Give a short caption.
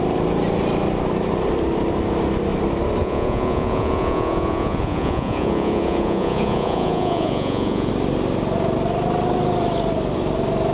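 Go-kart engine running hard, heard from the driver's seat, its pitch rising on the straights and dropping as the throttle eases for each corner, over and over.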